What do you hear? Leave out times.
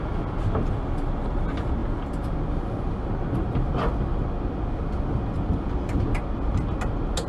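Steady rumble and hiss of cockpit background noise.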